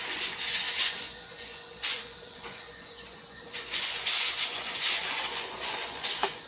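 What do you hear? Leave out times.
Aluminium foil crinkling and rustling in bursts as a foil-covered pan is handled and set down on a gas grill's grate.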